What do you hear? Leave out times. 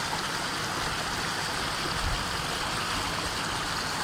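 Steady rush of running water, an even hiss with no breaks or distinct splashes.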